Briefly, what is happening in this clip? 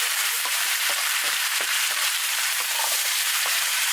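Chicken pieces and onion sizzling as they stir-fry in a wok, with the spatula scraping and clicking against the pan now and then.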